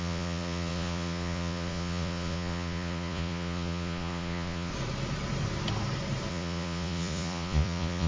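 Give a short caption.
Steady low machinery hum.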